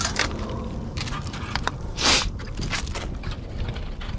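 Footsteps and shifting boots crunching and scraping on loose roof gravel, with a few sharp clicks and one louder scuff a little past two seconds in, over a steady low rumble.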